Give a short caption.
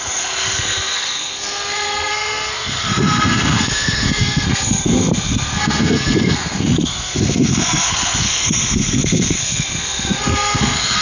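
Micro RC plane's tiny geared electric motor and propeller whining, the pitch sweeping up and down as the throttle changes and the plane passes back and forth.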